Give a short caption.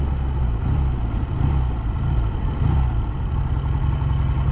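1956 Triumph T110's 650 cc parallel-twin engine running steadily under the rider.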